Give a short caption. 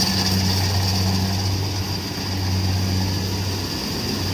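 Kubota DC-68G Harvest King Pro crawler combine harvester running while it cuts ripe rice.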